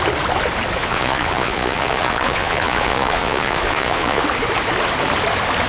Washington Park, South Doctor Martin Luther King Junior Drive, Chicago, IL, USA - fountain